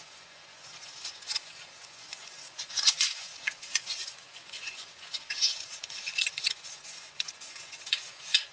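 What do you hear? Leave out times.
Origami paper being folded and creased by hand: faint, scattered crinkles and small crackles of the paper.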